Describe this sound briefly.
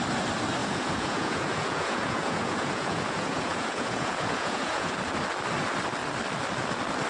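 Floodwater rushing in a swollen river: a steady, unbroken rush of water.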